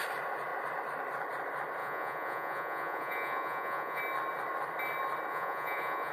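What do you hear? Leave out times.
Soundtraxx Tsunami 2 EMD diesel sound decoder playing through small cube speakers in an HO-scale model switcher. It plays a steady diesel idle.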